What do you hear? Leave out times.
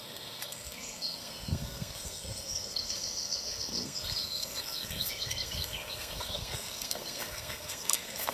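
A baby pine marten eating wet food from a plate close to the microphone.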